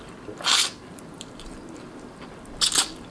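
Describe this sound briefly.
Close-miked eating: slurping and chewing instant noodles and marinated rabbit meat, with wet mouth smacks and sharp clicks at irregular intervals.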